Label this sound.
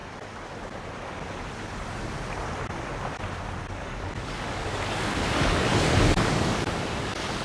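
wind and water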